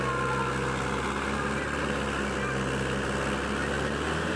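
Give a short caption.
Mahindra 575 DI tractor's four-cylinder diesel engine running steadily under load, pulling a trolley heaped with sugarcane.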